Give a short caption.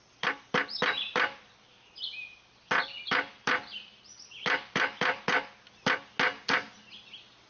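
Hammer blows on a wooden block set on a steel sleeve, driving a new bearing onto an air conditioner fan motor shaft: about fourteen sharp knocks in three quick bursts. Birds chirp in the pauses between the bursts.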